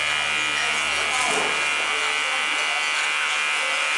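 Electric hair clippers buzzing steadily while shaving a head bald.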